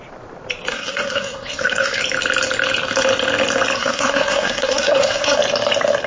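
Water pouring into a plastic blender cup onto the batter ingredients. It runs steadily for about six seconds, its pitch rising slightly as the cup fills, and stops near the end.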